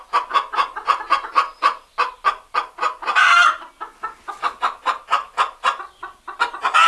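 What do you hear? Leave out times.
A hen's egg-laying cackle.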